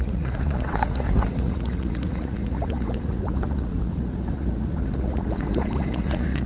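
Water lapping close by under a steady low rumble, with scattered small irregular ticks and splashes.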